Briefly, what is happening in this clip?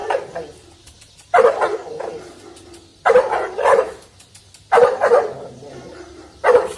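A large black mastiff-type dog on a chain barks repeatedly at a handler who is provoking it, in the agitation work of guard-dog training.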